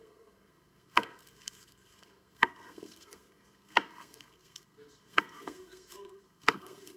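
Kitchen knife chopping through a smoked sausage on a countertop: five sharp knocks, evenly spaced about a second and a half apart.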